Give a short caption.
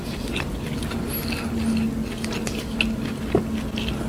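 A person chewing a mouthful of fried chicken close to the microphone, with soft, scattered mouth clicks.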